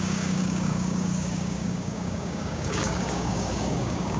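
Steady low engine hum over outdoor background noise, weakening after about two seconds, with a few faint clicks about three seconds in.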